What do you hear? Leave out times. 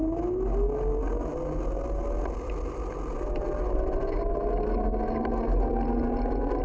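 City transit bus pulling away and accelerating.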